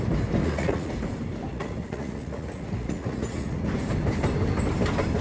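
Caboose train rolling along the track, heard from aboard: a steady rumble with a few irregular clacks of the wheels over rail joints.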